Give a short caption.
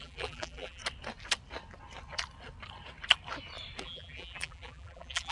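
Close-up mouth sounds of a man chewing a leaf-wrapped bite of red ant egg salad with fresh raw vegetables.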